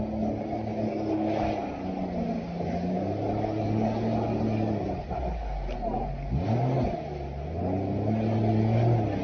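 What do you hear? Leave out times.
Jet ski engine running under way, its pitch dropping and climbing again several times as the throttle is eased off and opened up.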